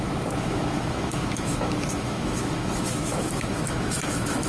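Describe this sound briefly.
Light, scattered clicks and ticks of a thin metal fly-tying tool and a small plastic tube fly being handled, over a steady low hum.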